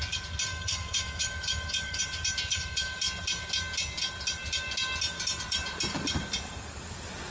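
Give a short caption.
Railroad crossing bell ringing in rapid, steady strokes while the crossing gates rise after the train has cleared.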